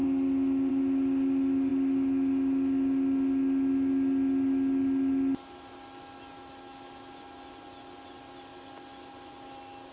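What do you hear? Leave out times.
Steady mechanical hum of shipboard machinery, a drone of a few fixed low tones.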